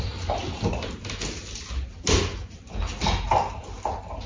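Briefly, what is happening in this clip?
Animal sounds with a few sharp knocks.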